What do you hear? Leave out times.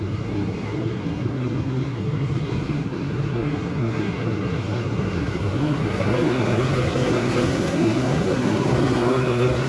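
A field of bomber-class stock cars racing on a dirt oval, many engines running together under throttle.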